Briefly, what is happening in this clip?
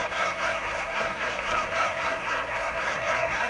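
Antenna rotor motor turning a pole-mounted pair of security cameras: a steady mechanical buzzing whir with a fast, even pulse.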